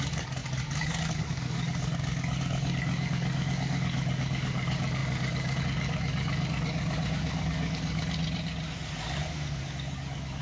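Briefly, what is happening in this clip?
A motorboat engine running low and steady.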